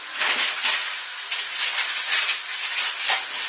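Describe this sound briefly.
Chopped onions and bell peppers frying in sunflower oil in a pan.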